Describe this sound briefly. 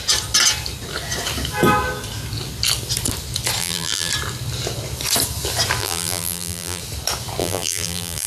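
Close chewing and eating sounds of people eating by hand from steel plates: irregular wet mouth smacks and bites, with scattered light clicks and taps.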